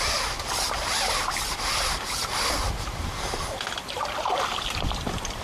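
Wind buffeting the microphone in a steady low rumble, with rubbing, rustling and light clicks of fishing tackle and a landing net being handled.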